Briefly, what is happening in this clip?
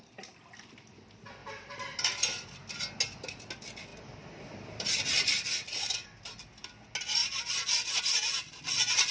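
Steel shovel blade being sharpened by hand, a sharpening tool scraped in quick back-and-forth strokes along its edge.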